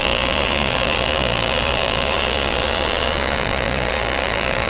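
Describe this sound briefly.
HDPE pipe extrusion line running: a steady machine hiss and hum with a thin, constant high whine.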